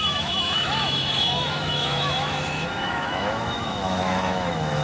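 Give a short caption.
Many motorcycles running at speed together, engines steady, with men shouting over them and long steady high tones on top.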